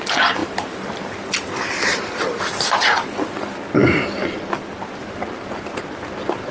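Close-miked eating sounds: wet chewing clicks and lip smacks from a person eating smoked pork with potatoes and rice, with one louder drinking sound from a bowl held to the mouth about three and a half seconds in.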